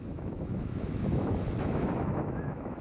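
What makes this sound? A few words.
wind noise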